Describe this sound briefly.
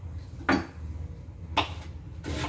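Kitchen knife cutting an onion on a wooden chopping board: about eight sharp knocks of the blade on the board at an uneven pace, over a low steady hum.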